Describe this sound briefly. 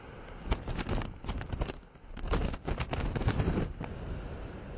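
Typhoon-force wind buffeting the microphone in irregular gusts, over heavy surf breaking against sea cliffs.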